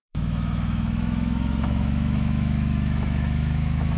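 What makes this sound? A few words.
ATV engine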